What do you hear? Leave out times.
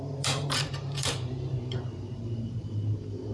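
A metal blade clinking and tapping against a ceramic plate as a cabbage-leaf-wrapped sandwich is cut through.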